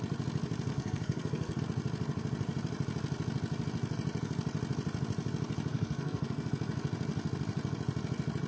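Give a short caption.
Small single-cylinder diesel engine of a shallow-tubewell irrigation pump running steadily, with water gushing from its outlet pipe into the paddy. A power tiller's engine works further off.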